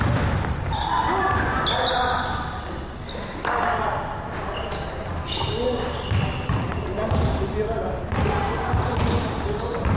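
Basketball bouncing on a wooden gym floor, with sneakers squeaking and players' indistinct shouts echoing in a large indoor sports hall.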